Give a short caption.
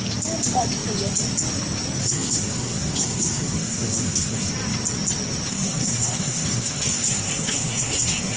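Insects calling in the surrounding vegetation: a steady high trill runs throughout.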